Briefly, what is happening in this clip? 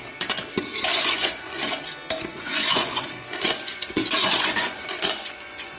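Steel ladle scraping and knocking against the inside of a pressure cooker while stirring chana dal (split chickpeas) frying in oil: a string of irregular scrapes and clinks.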